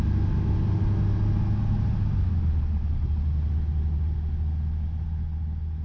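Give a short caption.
BMW 2002's M10 four-cylinder engine heard from inside the cabin while driving.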